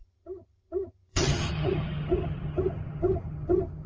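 A short, low hooting tone repeating about twice a second, first twice on silence, then over a steady hiss of room noise that starts about one and a half seconds in.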